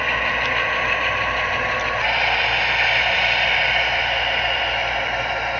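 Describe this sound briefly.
Model diesel switcher locomotive's DCC sound decoder playing a diesel engine running steadily through the model's small speaker as it pulls slowly.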